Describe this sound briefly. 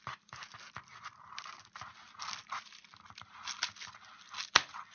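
Plastic bubble wrap crinkling and crackling as it is handled and cut with scissors.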